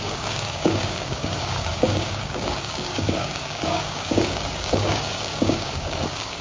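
Boneless chicken pieces sizzling in hot oil in a nonstick pan, being stirred with a wooden spatula that knocks and scrapes against the pan about twice a second. The sound fades out near the end.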